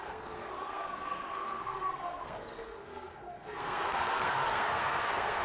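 Basketball game sound in a gym: the ball dribbling on the hardwood, sneaker squeaks and spectators' voices. About three and a half seconds in, the crowd noise rises sharply and stays loud.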